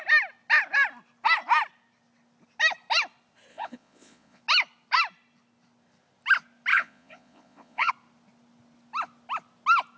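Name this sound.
dog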